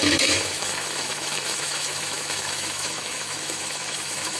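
Chicken pieces sizzling steadily and softly in the juices they have released in a karahi, with a brief loud clatter near the start.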